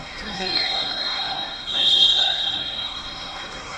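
Coaches and spectators shouting in a large arena hall during a wrestling bout, with a high, steady whistle blast about two seconds in that lasts just under a second.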